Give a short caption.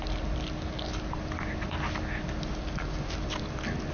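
French bulldog puppy chewing and gnawing a piece of chicken, with irregular wet smacks and clicks of its jaws.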